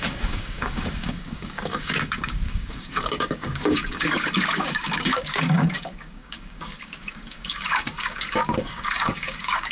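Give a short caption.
Thin bread batter slopping and splashing as a hand scoops it in a metal bowl, beside batter cooking on a hot iron griddle over a wood fire.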